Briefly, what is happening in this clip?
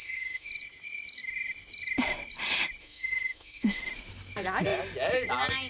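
Night insects, like crickets, chirping steadily.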